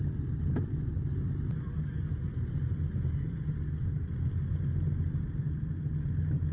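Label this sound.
boat engine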